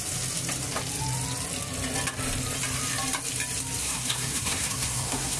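Sliced onions sizzling in hot oil in a pressure cooker, with a few knocks of a spoon stirring them against the pot.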